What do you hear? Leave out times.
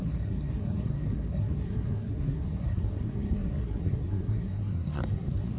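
Jet airliner's engines at takeoff power heard from inside the cabin: a loud, steady rumble through the takeoff run and initial climb.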